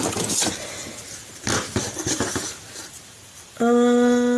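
Ribbon rolls being handled: soft rustling and one sharp click about one and a half seconds in. Near the end comes a steady, level-pitched hummed 'mmm', held for about a second.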